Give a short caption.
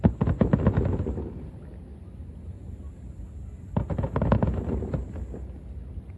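Fireworks exploding.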